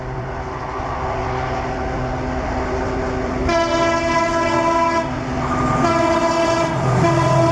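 Diesel locomotive hauling a passenger train approaches, its engine and wheel noise growing louder. It sounds its multi-tone horn twice: a blast of about a second and a half, then a longer one whose pitch drops as the locomotive goes by.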